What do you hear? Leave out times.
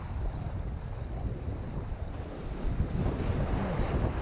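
Sea waves washing and breaking over shoreline rocks, with heavy wind buffeting the microphone.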